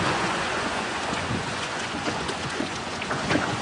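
Open-water ambience: a steady hiss of wind on the microphone and water around the boat, with a few faint short sounds in the distance.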